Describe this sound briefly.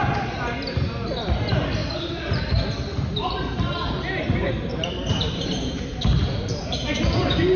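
Basketball game on a hardwood gym floor: a ball being dribbled in repeated thuds, short high sneaker squeaks, and indistinct shouts from players and people courtside, all echoing in a large hall.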